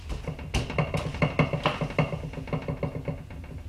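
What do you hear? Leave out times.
The handwheel of a Bridgeport milling machine's newly fitted X-axis power feed being cranked by hand as a final check.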